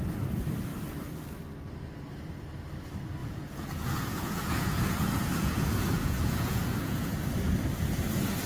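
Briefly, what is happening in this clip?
Sea waves breaking and washing over a rocky shore.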